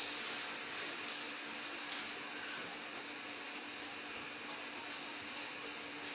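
Indutherm VC 650 V induction melting unit working, a high-pitched whine that pulses about three to four times a second over a faint steady low hum, as the induction field heats and stirs the molten metal in the crucible.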